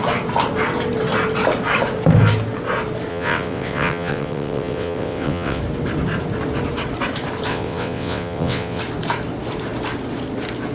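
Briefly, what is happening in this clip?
A dog drinking from a bowl, with many quick, irregular wet clicks of lapping.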